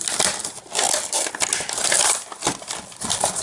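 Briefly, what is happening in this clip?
Clear plastic packaging bag crinkling and crackling as it is pulled and torn open by hand, in irregular crackles with a few short pauses.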